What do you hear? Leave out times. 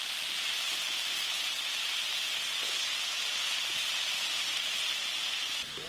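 Garlic cloves and chicken wings sizzling in hot oil on a large iron pan over a wood fire, the garlic being fried until fragrant.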